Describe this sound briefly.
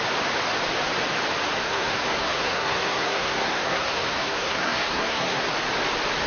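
A waterfall and the rocky stream below it rushing and splashing over boulders: a steady, even wash of water that never lets up.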